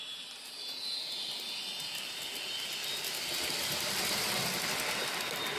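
Sound-equipped H0 scale model of a ČSD class 350 electric locomotive running, its sound decoder playing electric-locomotive running sound. It grows louder to a peak about four and a half seconds in, then eases slightly, with a sharp click near the end.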